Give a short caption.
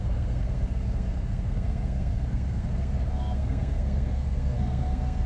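Engine of an old truck running steadily under way, a continuous low drone heard from inside the cab.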